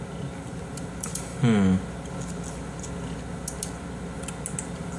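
A few scattered clicks from a computer mouse and keyboard, with one short hummed "hm" from a man about one and a half seconds in.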